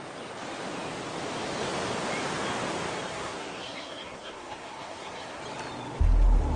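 Ocean surf breaking, a steady hiss of waves that swells and eases, with a few faint high chirps in the middle. Near the end a boat motor cuts in suddenly, louder than the surf.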